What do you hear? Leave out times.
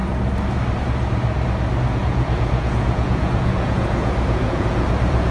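Class 60 diesel locomotive, with its Mirrlees eight-cylinder engine, running with a steady low drone as it approaches slowly hauling a coal train, growing gradually louder.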